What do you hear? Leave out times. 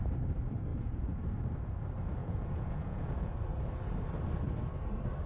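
Steady rumble of a moving vehicle.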